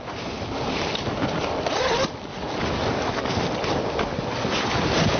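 Nylon shell of a black puffer jacket rustling and swishing as it is handled and shaken out with both hands, in continuous crinkly bursts.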